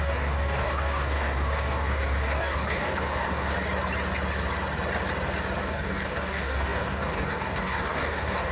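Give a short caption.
Diesel engines of heavy earthmoving machinery running steadily.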